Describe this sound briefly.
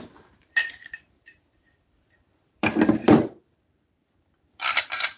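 Metal adapter discs and cups of a wheel bearing press kit clinking and clattering as they are set back into their plastic carrying case, in several separate clatters.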